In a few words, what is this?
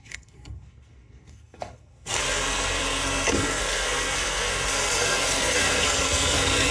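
belt sander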